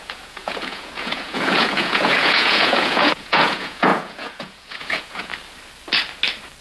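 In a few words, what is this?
knocks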